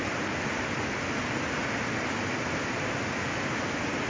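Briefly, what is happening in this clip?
Waterfall with a heavy flow of foaming water pouring over rocks: a loud, steady rush of water with no change.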